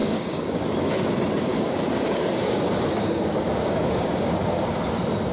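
Freight train of covered hopper cars rolling past, steel wheels rumbling on the rails with brief high wheel squeals, easing off near the end as the train pulls away.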